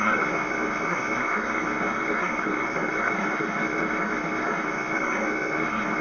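Concorde's four Olympus 593 turbojets idling on the ground: a steady rushing noise with a thin, even whine over it. It is played back from an old VHS tape through a television speaker.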